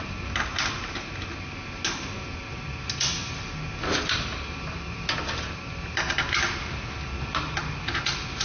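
Irregular small clicks and light knocks as BNC cable connectors are fitted onto the output sockets at the back of a gas analyzer and the cables are handled. The loudest click comes a little past two and a half seconds in.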